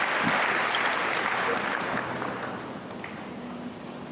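Stadium crowd applauding after a point in a tennis match, the clapping dying away over a few seconds.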